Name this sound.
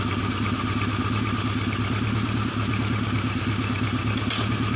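motorcycle engine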